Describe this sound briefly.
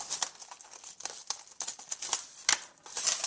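Plastic shrink-wrap being cut and torn off a cardboard box of trading-card packs and crinkled in the hands, in irregular rustling bursts.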